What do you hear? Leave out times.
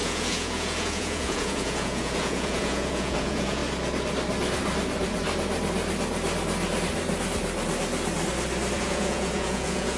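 The Cumbres & Toltec steam-powered rotary snowplow OY and the steam locomotive pushing it pass close by while clearing deep snow. The sound is a loud, steady rush of train machinery and steam.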